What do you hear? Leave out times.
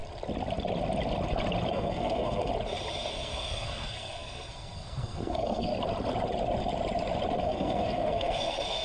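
Scuba diver breathing through a regulator underwater.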